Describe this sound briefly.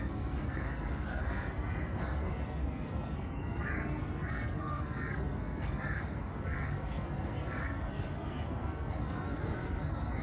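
Crows cawing, many short calls repeated over and over, over a steady low background noise.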